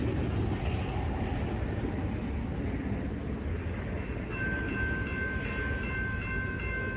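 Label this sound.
crossing bell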